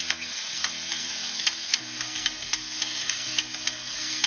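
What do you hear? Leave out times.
A metal fork clinking and scraping against a ceramic bowl as a thick sauce is stirred, in many quick irregular ticks. A steady sizzle of food frying runs behind it.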